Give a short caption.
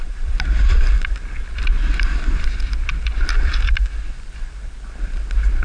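Snowboard riding down a snowy slope: steady wind rumble on the helmet camera's microphone.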